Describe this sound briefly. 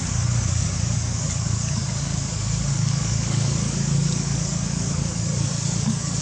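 Outdoor background: a steady low mechanical hum like a running engine, under a constant high insect buzz.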